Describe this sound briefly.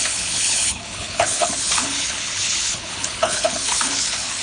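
Automatic cap feeding and labeling machine running.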